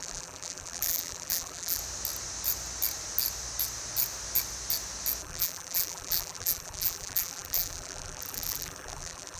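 Steady high-pitched insect chorus, with a regular chirp or click about two to three times a second through most of it that trails off into a few scattered ones near the end.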